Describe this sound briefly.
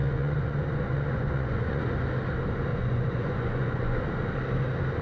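Sport motorcycle engine running at steady moderate revs while riding. Its note rises and falls gently a few times with the throttle, under continuous wind and road noise.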